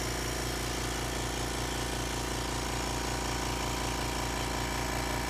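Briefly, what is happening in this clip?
Harbor Freight Fortress Ultra Quiet 2-gallon, 135 PSI air compressor running as it fills its tank from empty: a steady, quiet hum that the meter held close puts at around 70 decibels.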